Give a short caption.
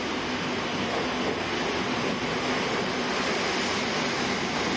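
Madrid Metro 2000-series electric trains in the station.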